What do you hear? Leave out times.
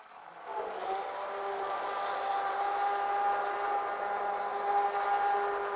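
Electric immersion (stick) blender mixing a liquid ice cream base of cream, milk, eggs and honey in a plastic bowl.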